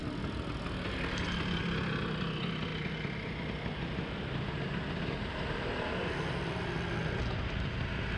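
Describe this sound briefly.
Motor traffic passing on the road, heard over a steady low rumble from the ride.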